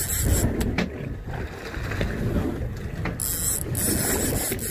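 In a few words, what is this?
fishing reel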